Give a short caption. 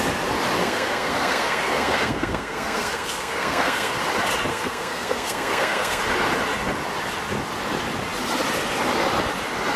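Intermodal container freight train, hauled by an SNCF BB 26000 electric locomotive, rolling past close by on a tight curve. The wheels squeal against the rails as the curve forces them round, with steady clicking of wheels over rail joints.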